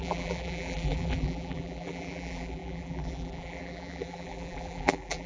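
Low, steady vehicle rumble, with two sharp clicks close together near the end.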